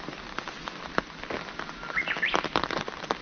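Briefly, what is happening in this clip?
Rain falling steadily, with irregular sharp taps of raindrops landing close by.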